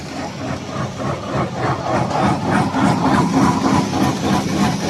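Cream-filled corn-stick extruder line running, its machinery making a steady mechanical sound with a fast even pulsing, about five beats a second, that grows louder about two seconds in.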